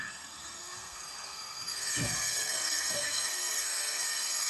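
Handheld angle grinder with a cutting disc running, then cutting into a concrete block with a harsh, high grinding screech that gets louder about two seconds in as the disc bites.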